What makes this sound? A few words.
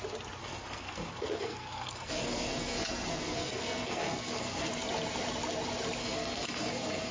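pouring drink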